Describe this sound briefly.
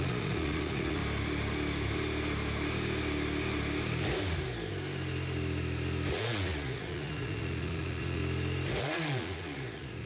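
A 2021 Yamaha MT-09 SP's 890 cc inline-three running through its stock exhaust at idle.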